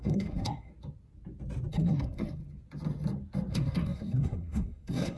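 Retaining ring being threaded by hand onto a Delta shower valve body to seat a new cartridge: irregular light scraping and small clicks of the parts rubbing as it turns on.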